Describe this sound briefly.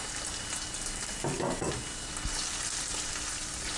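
Sliced bitter gourd (karela) sizzling and crackling in hot oil in a frying pan as a silicone spatula scrapes the pieces off a bowl and pushes them around.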